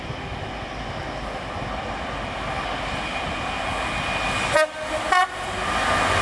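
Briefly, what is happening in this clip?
Class 66 diesel locomotive with its two-stroke V12 engine, hauling a container freight train, coming closer and growing louder.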